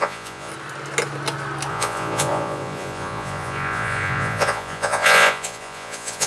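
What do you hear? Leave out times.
Light clicks and taps of tweezers and the parts of an opened Huawei Y5 II smartphone being handled on a desk.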